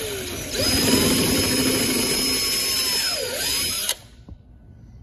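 Power drill with a 1/4-inch bit boring out a stripped screw hole in a plastic blower housing, enlarging it so the Helicoil tap can pass through. The motor whines up to speed, runs steadily for about three seconds, dips in pitch briefly, then cuts off suddenly about four seconds in.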